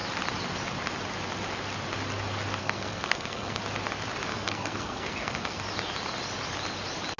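Steady rain falling, an even hiss dotted with many small drop ticks. The sound cuts out for an instant twice, once near the start and once near the end.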